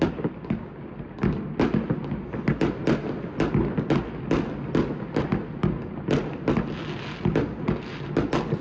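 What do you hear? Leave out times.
Many fireworks going off across a city, a steady scatter of sharp bangs and crackling pops.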